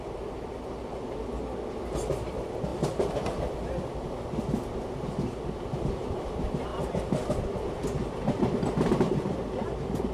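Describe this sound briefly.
Passenger train coaches rolling out of a station and picking up speed, heard at an open coach door.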